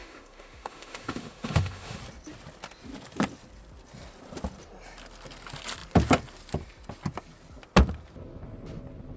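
A string of knocks and thuds on a boat's fibreglass fish box as a cobia is shoved into it, with a hard bang about seven and a half seconds in as the lid comes down.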